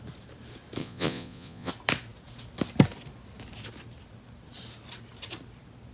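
Tarot cards being shuffled by hand: a series of sharp card snaps and taps over the first three seconds, the loudest about three seconds in, then a softer rustle of cards near the end.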